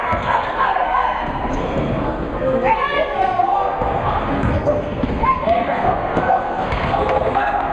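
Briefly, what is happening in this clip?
A basketball dribbled and bouncing on a hardwood gym floor, with indistinct shouts and chatter from players and spectators echoing in the gym throughout.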